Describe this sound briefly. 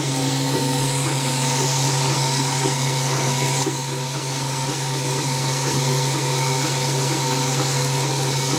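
Wanhao Duplicator 4 3D printer running. Its stepper motors sing in short, quickly repeating rising and falling tones as the print head zigzags through the infill, over a steady low hum.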